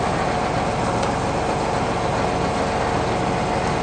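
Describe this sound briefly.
Tractor running steadily, heard from inside the cab: an even drone with a constant steady hum over it. A few faint clicks and rustles from papers being handled in the armrest console.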